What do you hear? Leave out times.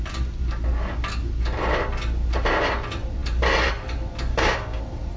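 Metal clinks, knocks and short scrapes as steel bearing parts are set on a differential carrier and a hydraulic shop press is worked by its handle to push a carrier bearing on, over a steady low hum.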